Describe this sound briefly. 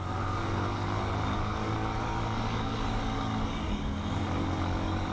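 Lifan KPR motorcycle engine running steadily under way.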